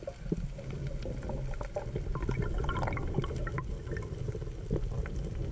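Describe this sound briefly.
Sea water sloshing and gurgling, with a low rumble.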